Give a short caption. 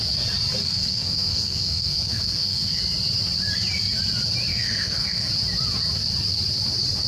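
Insects droning steadily at one unbroken high pitch, with faint short chirps scattered over it and a low steady rumble beneath.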